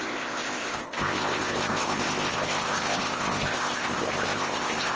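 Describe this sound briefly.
Fast, muddy stream water rushing and churning over rocks in a shallow rapid.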